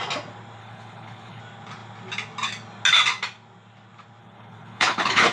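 Ceramic plates clinking and clattering as they are handled at a wire dish rack and wiped with a cloth, in three bursts: just after the start, around the middle, and near the end, over a steady low hum.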